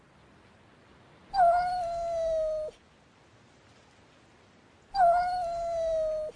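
Persian cat yowling: two long, drawn-out, howl-like calls, each about a second and a half, holding one pitch that sags slightly before ending abruptly.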